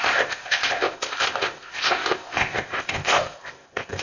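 Latex modelling balloon being twisted and handled: latex rubbing on latex and fingers in quick, irregular strokes as two small bubbles are lock-twisted together, with a brief lull near the end.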